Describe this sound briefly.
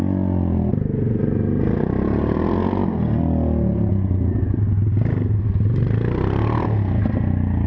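A 125cc single-cylinder four-stroke pit bike engine revving and running as the bike is ridden for wheelies, its pitch repeatedly rising and falling.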